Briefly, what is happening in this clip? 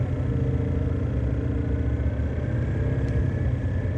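2009 Orion VII Next Generation hybrid bus running: a steady low diesel engine hum.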